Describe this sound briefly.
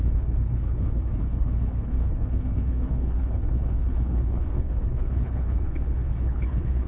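Renault Master camper van driving on the road: steady low engine and road rumble.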